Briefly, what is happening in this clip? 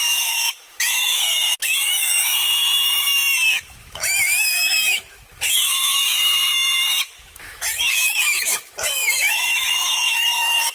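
Small black pig giving loud, high-pitched distress squeals as it is caught and held by a hind leg.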